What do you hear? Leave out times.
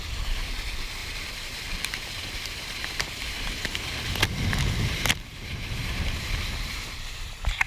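Outboard-powered speedboat running at speed: a steady engine rumble under rushing wind on the microphone and water spray, with sharp knocks several times as the hull slaps over the waves.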